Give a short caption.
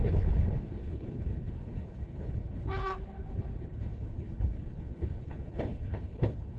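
Express passenger train running at about 115 km/h, a loud steady rumble of the wheels and coach.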